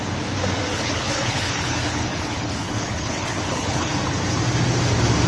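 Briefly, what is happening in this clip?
City street traffic.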